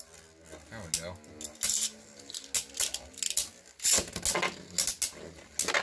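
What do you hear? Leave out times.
Beyblade spinning tops whirring in a plastic stadium, with repeated sharp clicks and clacks as they strike each other and the stadium wall.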